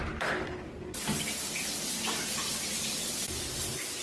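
Shower running: a steady spray of water that starts about a second in, after two brief knocks.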